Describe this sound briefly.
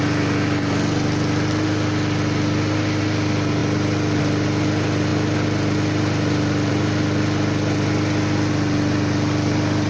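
Mountfield RV150 self-propelled mower's petrol engine being started: a few sputters.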